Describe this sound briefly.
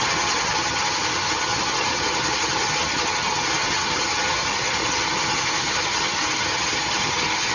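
Large vertical band sawmill running and sawing a teak log, a steady mechanical noise.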